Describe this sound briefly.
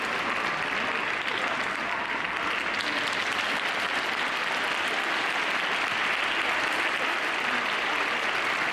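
Arena audience applauding steadily.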